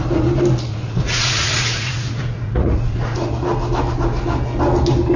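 Rustling and rubbing of a plastic-backed decor transfer sheet being pressed and handled by hand, with one longer, louder rustle about a second in.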